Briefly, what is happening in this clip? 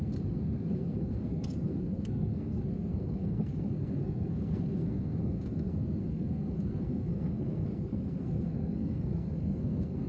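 Steady cabin noise of an Airbus A321 climbing after takeoff: the engines and rushing air are heard from a window seat as a constant low roar, with a faint high whine above it.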